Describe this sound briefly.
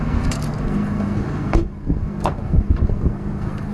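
Car door being handled: sharp clicks and knocks from the door handle and latch over a steady low hum.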